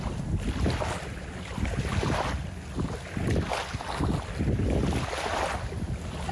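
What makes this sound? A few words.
wind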